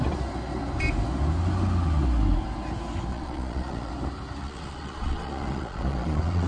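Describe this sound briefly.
Heavy diesel construction machinery running.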